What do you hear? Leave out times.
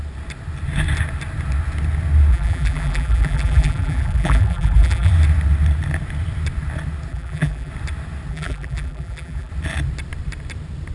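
Snowboard riding through deep powder snow.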